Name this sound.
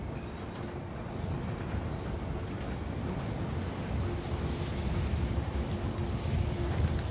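drone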